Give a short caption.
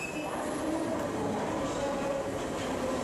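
London Underground Piccadilly line train running along a tube platform: a steady rumble of wheels on rail.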